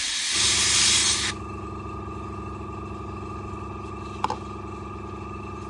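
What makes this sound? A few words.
airbrush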